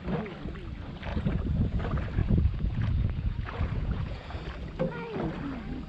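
Water sloshing and splashing around a small wooden rowed sampan as it is paddled along a calm river, with a low rumble of wind on the microphone and scattered soft knocks.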